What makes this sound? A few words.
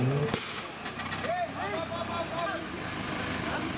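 engine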